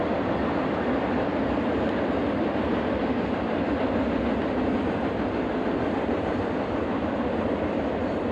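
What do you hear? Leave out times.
Union Pacific freight train's double-stack container cars rolling past: a steady, loud rumble of steel wheels on rail that holds even throughout.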